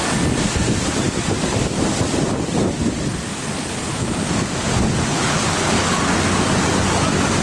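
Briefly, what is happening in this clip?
Strong storm wind rushing through leafy tree branches and buffeting the microphone, a continuous loud rush that eases briefly now and then between gusts.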